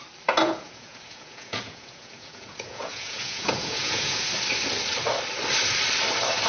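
Bacon, sliced calabresa sausage and tomato sauce sizzling in an aluminium pot as a spoon stirs them. A few knocks and clicks of utensils come first, the loudest about half a second in, and the sizzle swells from about three and a half seconds in as the stirring spreads the sauce over the hot fat.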